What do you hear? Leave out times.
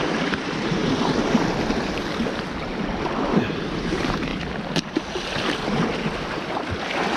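Sea surf washing and breaking over shoreline rocks as a steady hiss of water.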